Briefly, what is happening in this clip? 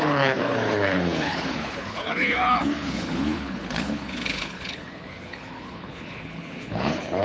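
Classic BMW 2002s with inline-four engines driving off one after another, their engine notes rising and falling over and over as they accelerate and shift gears.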